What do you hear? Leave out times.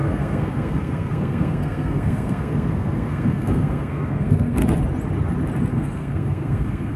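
Steady road and engine noise inside a moving car at highway speed.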